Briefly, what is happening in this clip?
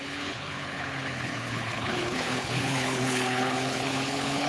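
Porsche 911 SC's air-cooled flat-six engine at racing revs, loud and rising and falling in pitch as the car comes through a chicane.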